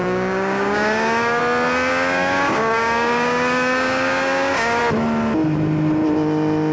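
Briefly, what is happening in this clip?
Yamaha MT-09's 847 cc three-cylinder engine accelerating hard through the gears.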